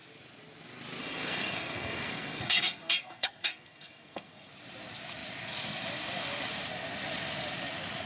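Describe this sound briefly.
Metal spatula knocking and scraping on a flat steel griddle.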